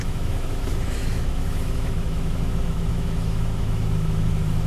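Car engine idling, a steady low hum heard from inside the cabin, with two light clicks right at the start.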